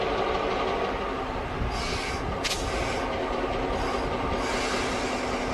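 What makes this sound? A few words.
locomotive engine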